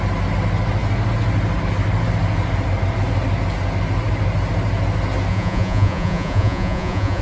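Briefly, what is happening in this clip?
A narrowboat's diesel engine running steadily at cruising speed, a low, evenly pulsing hum.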